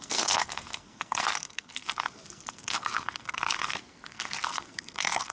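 Footsteps crunching in snow while dry twigs and bare branches crackle and brush past, in uneven crunches about once a second.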